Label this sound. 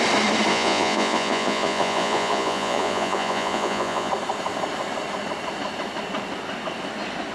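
freight train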